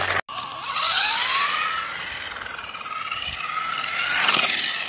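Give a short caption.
The BEZGAR HM163 1:16 RC truck's brushless electric motor whines, rising and falling in pitch as the truck speeds up and slows down, with its tyres hissing and scraping on asphalt.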